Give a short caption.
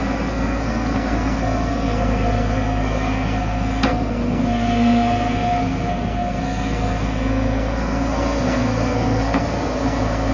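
JCB tracked excavator's diesel engine running steadily as the machine digs in thick mud.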